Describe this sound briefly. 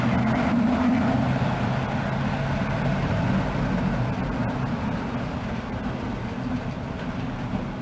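A steady hiss.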